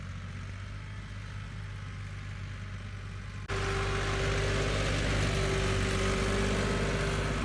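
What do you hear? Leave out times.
Massey Ferguson 260 tractor's diesel engine, fitted with a Stanadyne injection pump, running steadily under load while pulling a tined cultivator.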